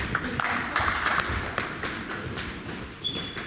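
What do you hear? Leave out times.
Table tennis rally: the ball clicks off the bats and the table in quick irregular succession.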